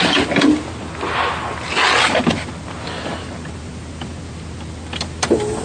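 Scattered clicks and knocks, then near the end a short steady hum as the 1992 Jeep Cherokee XJ's electric fuel pump primes at key-on, the pump running again with the old MAP sensor reconnected.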